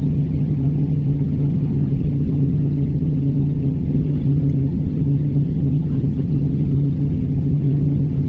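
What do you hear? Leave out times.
Steady low drone of a jet airliner's engines and rushing air, heard inside the passenger cabin in flight.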